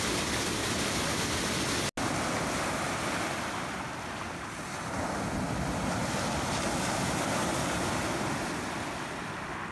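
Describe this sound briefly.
Rushing white water of a waterfall pouring into a churning pool.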